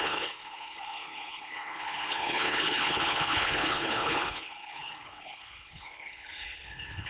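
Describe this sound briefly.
Handheld electric cutter slicing through the sheet metal of an oil tin in bursts.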